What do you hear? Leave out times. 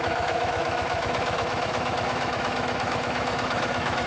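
Single-cylinder diesel engine of a Kubota RT140 DI walking tractor running steadily.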